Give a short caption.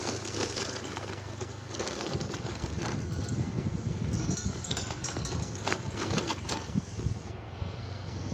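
Honda Scoopy scooter engine running as it rides along, with wind buffeting the microphone and scattered clicks and knocks.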